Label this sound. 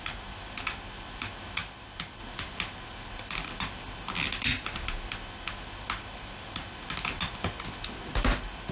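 candle jar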